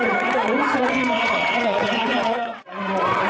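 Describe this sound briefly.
A crowd of spectators lining a race course, many voices chattering and cheering the runners on.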